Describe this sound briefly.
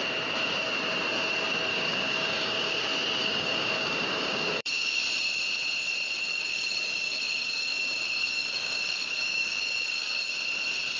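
F-16 fighter jet engines idling on the flight line: a steady jet whine with a piercing high tone over a rush of exhaust.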